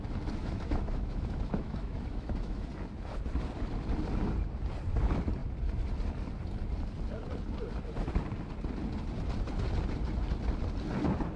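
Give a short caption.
Steady wind noise on the microphone over the rumble and rattle of a Specialized Levo electric mountain bike rolling down a leaf-covered dirt trail, with scattered knocks as it goes over bumps.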